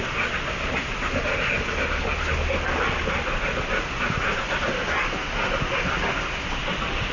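Rottweilers panting softly.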